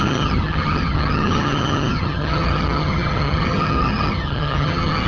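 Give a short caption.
Open V8 engine of a small hot boat running hard at speed.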